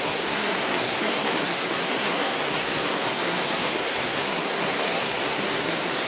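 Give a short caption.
Steady rushing of flowing river water, an even hiss without breaks.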